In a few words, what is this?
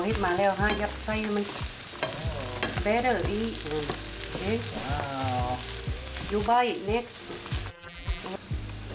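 frying food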